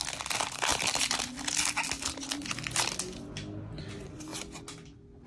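Foil wrapper of a Pokémon card booster pack being torn open and crinkled by hand, a dense crackling for about three and a half seconds that thins to faint rustling.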